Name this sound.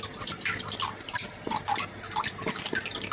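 simmering pot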